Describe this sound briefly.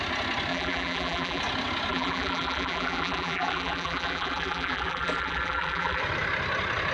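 Diesel tractor engine running steadily at an even speed.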